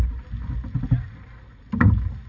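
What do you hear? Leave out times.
Wind buffeting the microphone in uneven gusts over water rushing and splashing along the hull of a heeled sailing yacht under way, with occasional knocks and slaps from the boat.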